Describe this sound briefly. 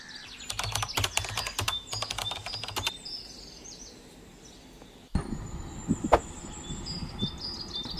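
Small birds chirping and twittering repeatedly over a steady ambient background.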